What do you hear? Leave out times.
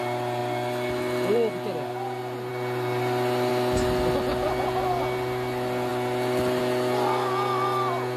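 Two-stroke backpack leaf blower, rigged as a snowball launcher, running steadily at high speed while it fires snowballs.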